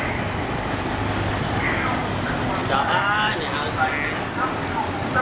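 Steady city street traffic, mostly small motorbike engines passing, with people's voices talking nearby, clearest about two and a half seconds in.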